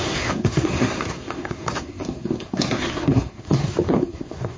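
Sneakers being handled and turned on a cardboard shoebox: rustling and scraping with a series of light knocks, the sharpest about three and four seconds in.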